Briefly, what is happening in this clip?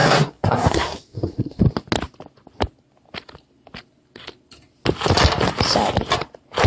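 Kitchen knife chopping raw carrot into small pieces on a hard countertop: quick knocks of the blade with crunching, in several bursts with short pauses between. Knocks and rubbing from the camera being handled are mixed in.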